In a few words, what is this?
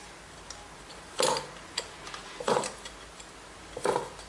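metal can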